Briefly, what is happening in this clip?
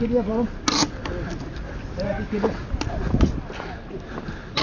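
Men's voices talking among a walking group, in short snatches, with a few brief rustling noises and clicks.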